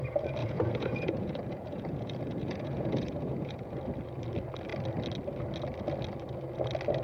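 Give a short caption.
A cyclocross bike being ridden over rough ground.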